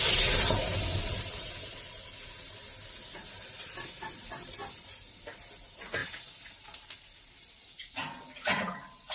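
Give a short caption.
Water tipped from a long-handled ladle onto red-hot stones in the stone chamber of a brick sauna stove.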